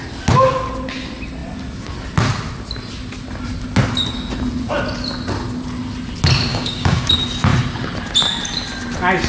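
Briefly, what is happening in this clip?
A basketball bouncing again and again on a hard concrete court during a game, in short sharp thuds at an uneven pace, with players' voices calling out between them.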